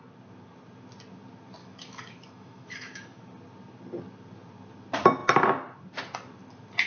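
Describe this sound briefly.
Eggshell and a ceramic bowl being handled while an egg is separated by hand: scattered short clicks and taps.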